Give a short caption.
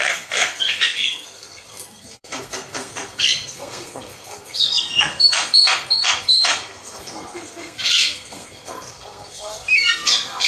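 Javan myna (jalak kebo) singing in full voice, without a break.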